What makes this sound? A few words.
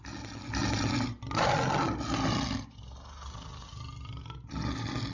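roar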